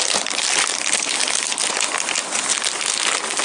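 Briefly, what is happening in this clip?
A clear plastic bag wrapped around a new external hard drive crinkling continuously as hands turn and work at it, in quick irregular crackles.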